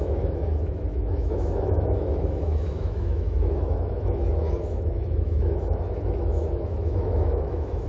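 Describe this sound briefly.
A steady low rumble with faint, indistinct voices in the background.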